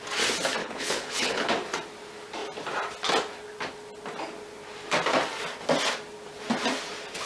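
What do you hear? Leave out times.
Cardboard packaging being handled on a desk: scraping, rustling and irregular knocks as a box is opened and the white inner box and paper inserts are slid out and set down.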